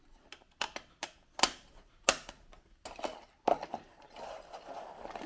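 A string of sharp clicks and light taps as a screwdriver is laid on a tabletop and a small circuit board is lifted out of a plastic alarm clock case, with a stretch of softer rustling handling noise in the middle.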